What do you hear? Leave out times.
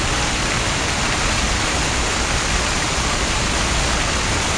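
Fountain water falling and splashing steadily, an even hiss of water with no breaks or changes.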